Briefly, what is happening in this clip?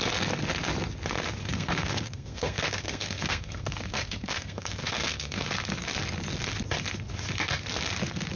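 Blocks of gym chalk being crushed: a dense, continuous run of crisp, crumbly crunches and crackles.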